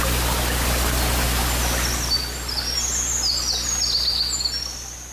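Forest ambience: a steady rushing hiss fading away, with a small bird singing a run of high, quick notes partway through, before the whole sound fades out to silence.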